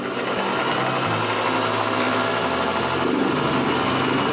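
Mini lathe running, spinning a square aluminium block in its three-jaw chuck. About three seconds in, a rougher noise joins the motor as the facing tool starts an interrupted cut across the block's corners.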